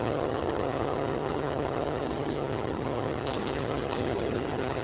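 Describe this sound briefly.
Narrow-gauge Alishan Forest Railway train running through a tunnel, heard from inside a carriage: a loud, steady rumble of wheels on rail, echoing off the tunnel walls, with scattered clicks from the rail joints.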